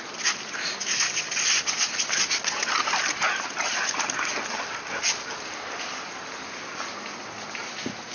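Pit bull puppies whimpering and yipping as they play, with a dense patter of short scratchy clicks in the first half and a brief whine near the end.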